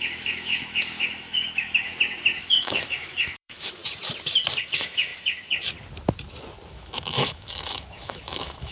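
A bird calls a quick, even series of short high notes, about five a second, over a thin steady high whine. After a break, a small knife blade scrapes and stabs into dry soil and bamboo leaf litter at the foot of a bamboo clump, digging out a buried bamboo shoot, with scattered clicks, rustling and crunching.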